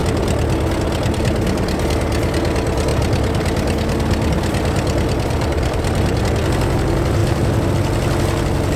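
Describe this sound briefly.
Lancair 360's uncowled four-cylinder aircraft engine running steadily at idle with the propeller turning, on its first ground run.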